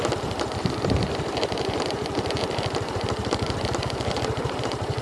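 Motorcycle engine running at low revs, a rapid, even putter.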